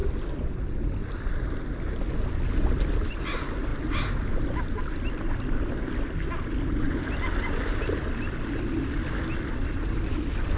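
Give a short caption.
A mixed flock of gulls and other waterside birds feeding, with scattered short bird calls over a steady low rumble of wind on the microphone.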